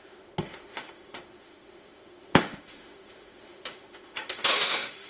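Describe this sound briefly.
Stainless steel kitchenware clattering.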